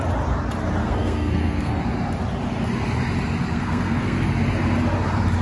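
Stroller wheels rolling over a concrete sidewalk: a steady low rumble.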